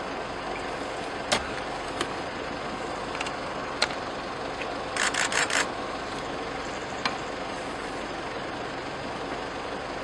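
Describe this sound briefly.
Steady hum of an idling vehicle engine, with scattered sharp clicks and knocks and two short runs of quick ticks.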